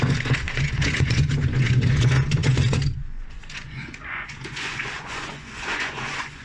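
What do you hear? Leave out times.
Clear plastic bag crinkling and rustling as hands work it open and tip out a load of diecast toy trucks, with small clicks and knocks of the metal toys.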